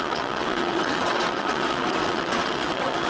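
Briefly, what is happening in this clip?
JR 485-series limited express electric train pulling away from the platform: steady running noise with a constant low tone and a few clicks from the wheels.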